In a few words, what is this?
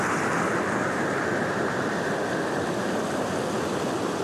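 river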